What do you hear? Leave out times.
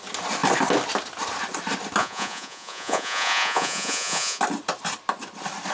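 Hard plastic parts of a Truma Therme water heater being handled as an end fitting is pressed and worked onto the 5-litre tank over its seals: scattered clicks and knocks with stretches of rubbing and scraping.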